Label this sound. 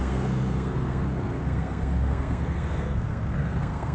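road traffic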